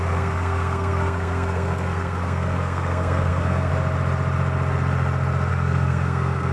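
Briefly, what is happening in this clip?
Schlüter Eurotrac 1700 LS tractor's diesel engine running steadily as the tractor pulls a three-tine deep subsoiler through vineyard soil.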